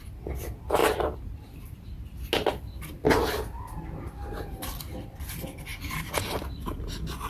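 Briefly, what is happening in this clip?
Small wooden puzzle parts being handled and fitted together: irregular light clicks, taps and rustles.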